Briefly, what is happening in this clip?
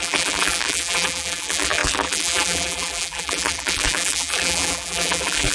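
Plastic bubble wrap crinkling as hands crumple and pull it apart, with many irregular sharp crackles.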